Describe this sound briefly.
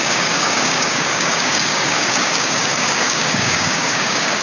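Heavy tropical-storm squall rain pouring steadily onto pavement, lawns and a shingle roof, with faint low rumbles swelling under it a couple of times.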